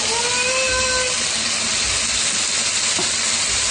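Marinated paneer cubes sizzling steadily in hot oil in a nonstick frying pan.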